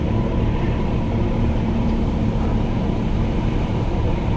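Steady low drone of marine engines from the ship and the tugboat working alongside it, with a constant hum and no change in pitch.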